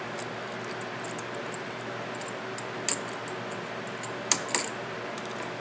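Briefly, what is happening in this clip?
Scattered small metallic clicks and taps as a screwdriver works the terminal screws of a 20 amp electrical receptacle and copper wire is handled.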